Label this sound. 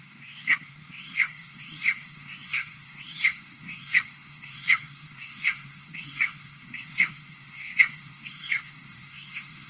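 eaglet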